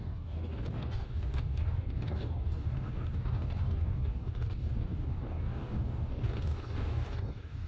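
Wind buffeting an action camera's microphone on a mountain bike riding fast over a dirt and grass trail: a steady low rumble, with the bike's rattles and knocks over bumps throughout.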